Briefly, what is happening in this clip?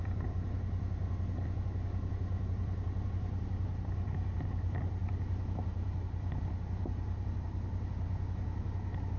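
Motorcycle engine running at a steady cruising speed while riding: an even low hum, with occasional faint ticks.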